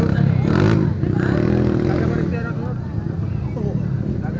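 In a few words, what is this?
dirt bike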